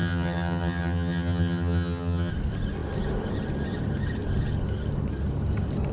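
Bramble Bush Bay chain ferry running past: a steady low engine hum with a faint high whine over it, and some wind noise.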